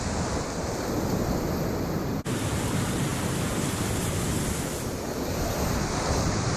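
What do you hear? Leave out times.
Loud, steady rush of class IV whitewater rapids heard up close from a packraft running them, with wind buffeting the microphone.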